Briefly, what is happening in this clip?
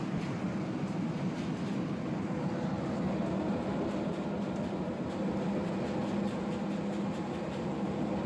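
Palm kernel oil mill machinery running: a loud, steady mechanical drone with continuous rattling and clatter of crushed kernels moving through conveyors and screens.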